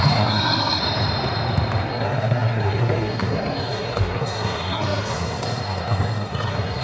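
A basketball being dribbled on a hardwood court floor, with voices in the background.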